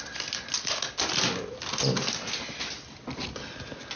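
Quick clicks and rustles of trading cards being slid out of a torn foil pack and squared up in the hand, busiest at first and thinning out toward the end.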